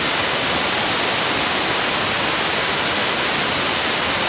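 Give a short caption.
Steady, even hiss of static, like a microphone's noise floor, with no speech over it.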